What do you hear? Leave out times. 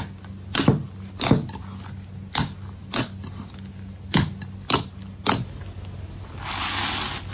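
Hands working slime.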